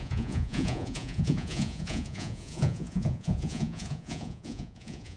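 A cat's paws and claws scrabbling and thumping on a wooden floor as it pounces and spins, a quick, irregular run of taps and soft thuds.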